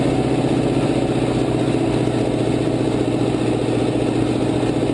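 Zetor Forterra tractor's diesel engine running steadily as the tractor drives along a road, heard loud from the cab; it cuts off suddenly at the end.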